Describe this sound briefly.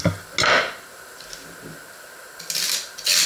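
Table knife spreading butter on toast.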